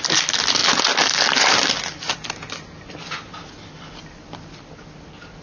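Foil wrapper of a hockey trading-card pack crinkling and tearing as it is torn open, loud for about two seconds, then fainter rustling of the cards being handled.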